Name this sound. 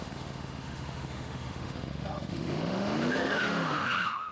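car engine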